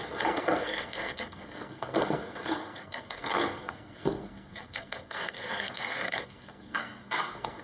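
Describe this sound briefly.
Moulded foam airframe parts of an RC plane being handled on a tabletop: irregular taps, knocks and scrapes as foam pieces are set down, shifted and rubbed against each other and the table.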